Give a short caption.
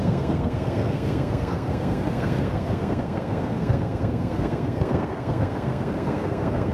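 Ocean surf breaking steadily on a beach, with wind buffeting the microphone.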